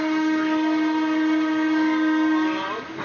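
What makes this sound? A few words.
train horn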